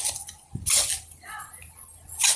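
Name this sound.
ferro rod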